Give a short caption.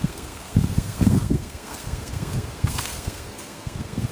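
Leafy branches rustling and bumping as a white plastic bucket is worked up through the foliage of a shrub, with irregular low knocks from handling.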